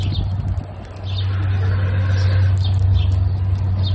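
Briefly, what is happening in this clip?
A fox squirrel chewing nuts held in its paws.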